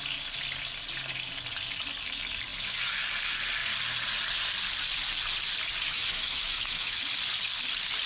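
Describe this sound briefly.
Sierra fish fillets frying in hot oil in a skillet over a wood fire.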